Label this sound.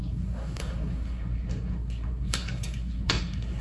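mop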